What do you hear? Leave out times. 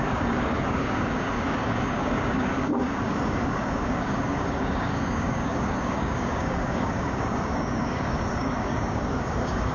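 Steady hum of city traffic.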